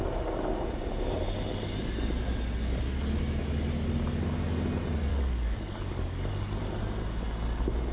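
Off-road vehicle's engine running at low trail speed, a steady low rumble; the engine note eases off about five and a half seconds in.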